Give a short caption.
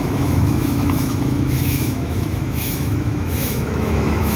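Stick broom (walis tingting) sweeping dry leaves on pavement in repeated swishes.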